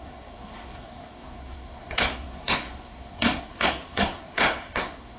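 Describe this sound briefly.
A Bengal cat's front paws smacking against a person's open hand as it boxes at it.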